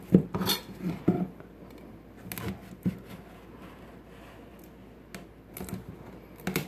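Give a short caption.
Hands working a cardboard watch box open: scattered scrapes, taps and knocks of cardboard on a table as the inner box is slid out of its sleeve.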